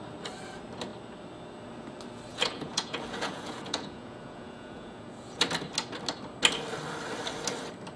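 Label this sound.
printer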